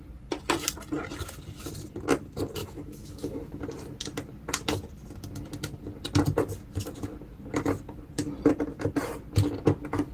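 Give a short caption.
Folded A4 paper being handled and creased by hand.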